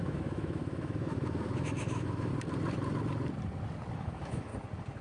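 Motorcycle engine running in rapid firing pulses while riding rough off-road ground. The revs ease off about three and a half seconds in, and a few sharp knocks come through from the rough surface.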